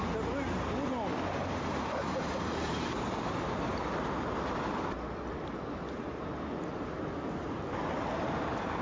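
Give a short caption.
City road traffic: a steady wash of passing cars, with voices now and then. The sound changes abruptly several times where shots are cut together.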